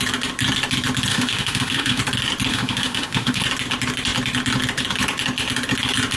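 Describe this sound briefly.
Fast, continuous typing on a Merisi Dodici mechanical keyboard with Cherry MX Brown switches on an aluminium plate and Linworks Olivetti keycaps: a dense, steady patter of keystrokes.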